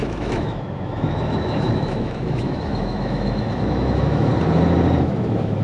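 Diesel semi-truck engine running as a steady low rumble with a faint high whine, getting slightly louder toward the end.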